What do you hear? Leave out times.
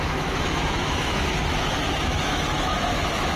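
Steady low rumble of a diesel fire appliance engine running, with general machinery noise.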